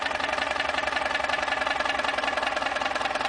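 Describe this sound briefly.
Huge vintage multi-cylinder stationary engine with a large flywheel running steadily, its exhaust beating in rapid, even pulses.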